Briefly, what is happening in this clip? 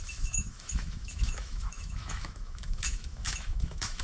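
Footsteps of a person and dogs moving through brush, with scattered sharp snaps of twigs and branches.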